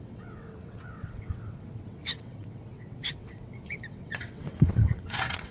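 Blue jay at a can of sunflower seeds: a few sharp taps as it works the seeds, then a low thump and a short rushing burst near the end as it leaves the feeder. A distant bird gives a faint thin whistle about half a second in.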